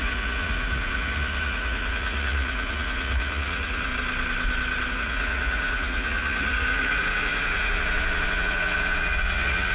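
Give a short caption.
Farm machine engine running steadily, heard from inside the cab.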